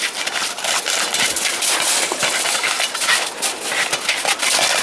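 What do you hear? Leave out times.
Quick, irregular crunching of dry, frozen snow as a Jack Russell terrier scrambles after a football through it.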